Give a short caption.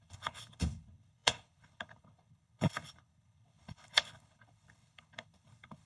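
Kitchen knife slicing through crisp Chinese kale stems on a wooden chopping board.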